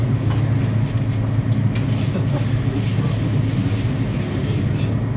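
Room tone of a crowded billiard café: a steady low hum with a few faint, scattered clicks. No cue or ball strike.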